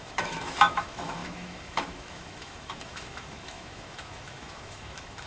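Kitchen handling noises over a frying pan: a plastic butter tub handled, with a rustle and a few short squeaky tones about half a second in and a sharp clack about one and a half seconds in. After that comes a faint crackling sizzle as the pan heats on a portable gas burner.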